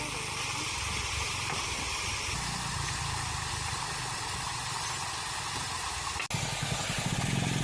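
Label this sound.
engine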